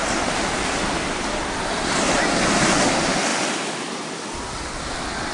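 Ocean surf washing onto a sandy beach, a steady rushing wash that swells about two to three seconds in and then eases.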